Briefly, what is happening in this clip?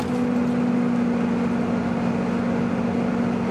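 Volvo B9TL double-decker bus engine heard from inside the saloon, running with a steady vacuum-cleaner-like 'hoover' whine that holds one pitch as the bus drives along.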